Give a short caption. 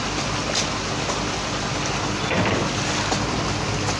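Steady splashing and churning of water in a crowded koi holding tank, with a low steady pump hum underneath.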